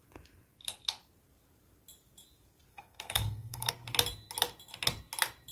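Ceiling fan's metal pull chain and Harbor Breeze fob clicking and rattling: two clicks about half a second in, then a quick run of about eight clicks from about two and a half seconds in, with a low hum coming in along with them.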